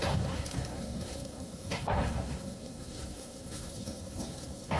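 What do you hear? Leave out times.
Vegetable soup boiling in a metal pot, a steady bubbling hiss broken by scattered clinks and knocks of a utensil against the pot.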